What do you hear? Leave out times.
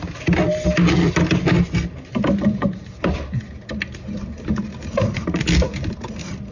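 Pipe cutter being worked around a water pipe, with a dense run of metal scraping and clicking as it is turned.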